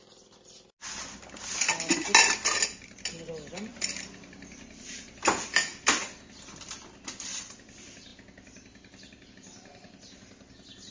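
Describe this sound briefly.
Kitchen utensils being handled.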